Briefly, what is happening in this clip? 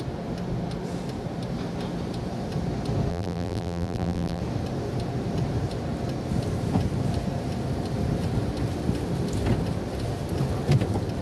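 Belanger tunnel car wash heard from inside the car: water spraying and splashing on the windshield and body over a steady low hum.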